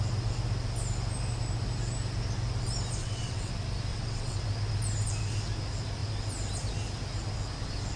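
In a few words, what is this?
bird calls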